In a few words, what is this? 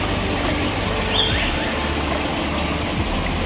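birds and stream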